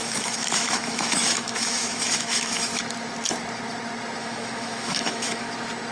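Steel quick-change tool holders clinking against each other and plastic wrapping rustling as one is handled in a cardboard box, with a few sharp knocks. A steady low machine hum lies underneath.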